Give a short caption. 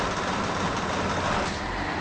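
Scania L113CRL bus heard from inside while under way.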